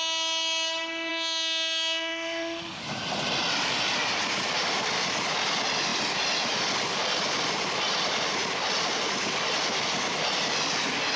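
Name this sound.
train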